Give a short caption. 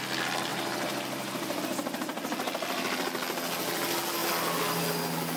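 Robinson R44 helicopter lifting off and flying away, its rotor and piston engine running loud and steady.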